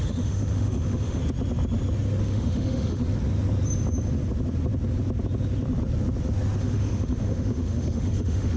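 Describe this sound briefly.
Dense motorbike street traffic heard from a moving bike: a steady rumble of engines and road noise, with horns beeping a few times.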